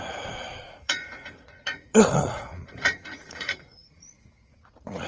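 Metal-on-metal scraping, squeaking and clanking as a stuck pin is worked loose from a steel three-point hitch frame, with one sharp clank about two seconds in.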